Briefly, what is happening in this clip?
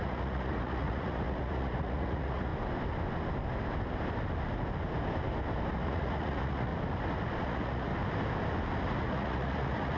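Steady rush of wind and road noise picked up by a camera on a car's roof at track speed, heaviest in the low end.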